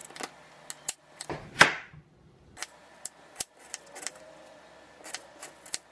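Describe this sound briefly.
Chef's knife chopping zucchini and carrot on a wooden cutting board.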